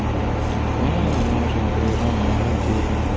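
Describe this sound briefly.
Steady low engine drone that runs without change.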